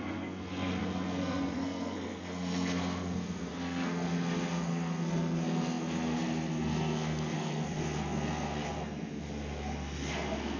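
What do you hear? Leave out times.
Canadair water bomber's twin turboprop engines and propellers droning as the plane passes low overhead.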